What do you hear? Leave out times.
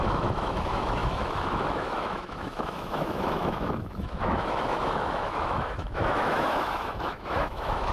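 Skis running down a groomed piste.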